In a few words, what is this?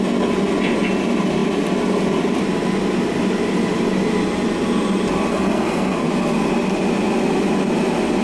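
knife cutting bread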